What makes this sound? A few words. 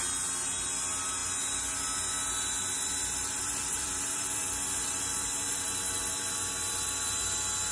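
model jet turbine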